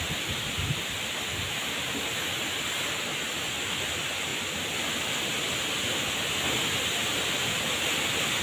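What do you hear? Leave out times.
Heavy tropical rainstorm: rain pouring down in a steady hiss as strong wind whips through palm trees, with low gusts of wind swelling now and then.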